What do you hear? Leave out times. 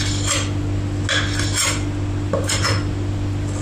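Chef's knife chopping raw sea bass into small cubes on a stone board.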